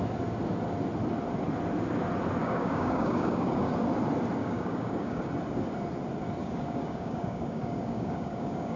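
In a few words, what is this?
rail yard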